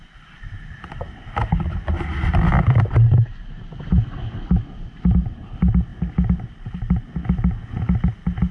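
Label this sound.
camera handling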